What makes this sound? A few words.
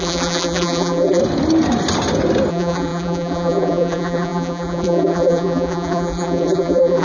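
pigeon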